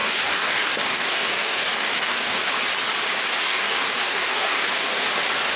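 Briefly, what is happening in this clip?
Waterfall pouring and splashing: a steady rushing hiss that shifts slightly in tone a few times, with a couple of faint clicks.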